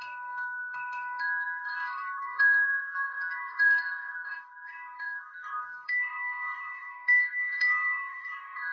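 Wind chimes ringing, with many overlapping tones struck again and again, cutting off abruptly just before the end.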